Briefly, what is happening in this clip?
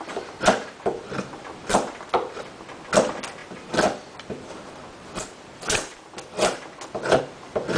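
Gerber Profile fixed-blade knife with a 420HC steel blade shaving curls off a wooden post.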